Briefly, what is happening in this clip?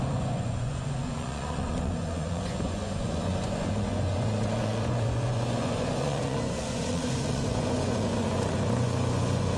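Steady low drone of a moving vehicle's engine and road noise, its pitch shifting up and down a few times.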